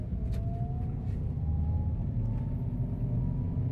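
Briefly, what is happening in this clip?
Car on the move: a steady low rumble of engine and road noise.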